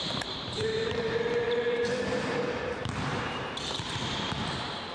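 Basketballs being passed and bounced on a wooden gym floor, with a few sharp slaps and thuds of the ball hitting the floor and hands, echoing in the hall. A steady tone of unclear source is held in the background for a few seconds.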